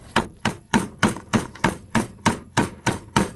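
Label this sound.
hammer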